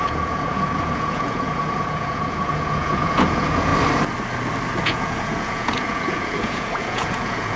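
A boat's engine idling steadily as the boat comes alongside a floating dock, with a few light knocks and clicks scattered through.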